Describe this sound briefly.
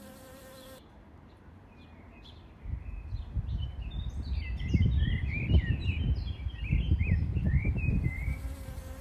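Honey bee buzzing in spells, a low hum that comes and goes, with small birds chirping and twittering throughout.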